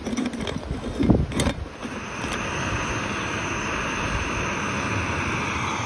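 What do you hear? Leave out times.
A few clicks and knocks from coffee making with an aluminium moka pot, with wind rumbling on the microphone.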